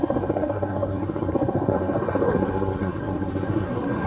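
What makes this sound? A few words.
engine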